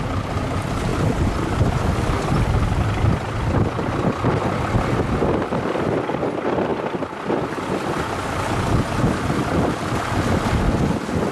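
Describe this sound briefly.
Tractor engine running steadily as the tractor fords a muddy, fast-flowing river, with water rushing and splashing around its front tyre.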